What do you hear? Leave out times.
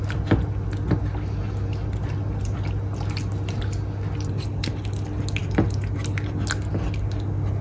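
A fork stirring and breaking up a creamy baked vegetable casserole in a ceramic baking dish: soft wet squelching with scattered clicks of the fork against the dish, over a steady low hum.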